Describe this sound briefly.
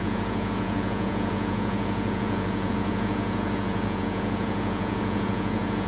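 Steady mechanical hum of a running machine, several even tones over a constant hiss that never changes in level.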